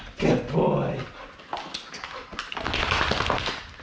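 A Vizsla gives a short whine about half a second in. Near the end comes a burst of scuffling and rustling as the dog scrambles out of a plush, fleece-lined cave dog bed.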